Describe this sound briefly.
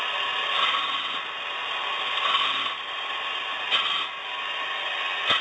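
Electric motor of a branch chipper running steadily, driving its circular saw blade through branches.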